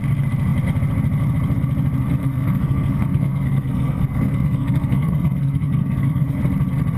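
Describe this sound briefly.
Jet ski engine running steadily with water rushing and splashing along the hull, picked up by a camera mounted low on the craft.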